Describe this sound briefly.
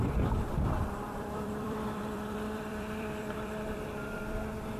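Atomik Barbwire RC boat's electric motor whining steadily at a distance as the boat runs at speed on the water.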